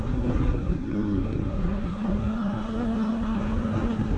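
Honda Africa Twin's parallel-twin engine running at steady revs while riding, heard over wind and road noise, with the engine note rising a little near the end.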